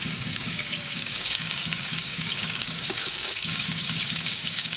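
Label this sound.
frying onions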